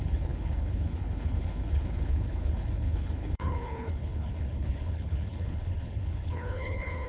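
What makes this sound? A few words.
cat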